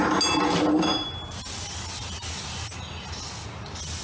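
A few light metallic clinks, then an aerosol can of rust-preventive oil spraying in several short hissing bursts.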